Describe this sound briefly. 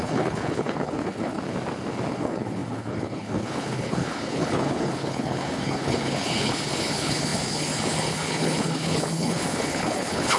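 Ford Sierra RS Cosworth's turbocharged four-cylinder race engine running hard, heard from inside the stripped-out cabin over road and wind noise. The engine note rises and falls with the throttle.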